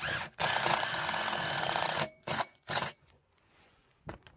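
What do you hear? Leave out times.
Cordless drill driving lag bolts through a satellite dish roof mount into a roof truss.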